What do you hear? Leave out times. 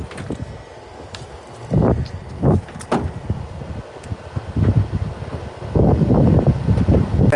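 A few scattered knocks and clatter of tools being handled.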